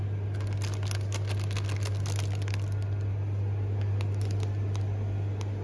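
Plastic ice-cream bar wrappers crinkling in the hand for about two seconds, starting about half a second in, with a few light clicks afterwards, over a steady low hum.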